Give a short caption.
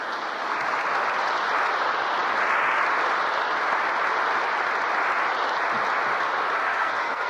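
Church congregation applauding.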